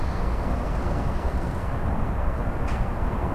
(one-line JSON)
{"title": "Binckhorst, Den Haag - Little Bird", "date": "2012-02-06 18:59:00", "description": "A little bird practicing his diving skills in the cold water between several pieces of floating blocks of ice.\nRecorded using a Senheiser ME66, Edirol R-44 and Rycote suspension & windshield kit.", "latitude": "52.06", "longitude": "4.34", "altitude": "1", "timezone": "Europe/Amsterdam"}